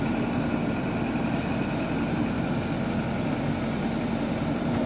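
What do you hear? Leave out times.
JCB 3DX backhoe loader's diesel engine running steadily.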